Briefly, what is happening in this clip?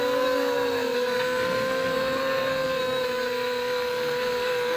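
Brushless motors and propellers of a carbon-fibre mini FPV multirotor in flight.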